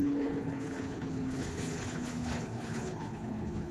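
Berlin S-Bahn electric train's traction motors whining in several tones that slowly fall in pitch as the train slows into a station, over the rumble of the wheels on the rails.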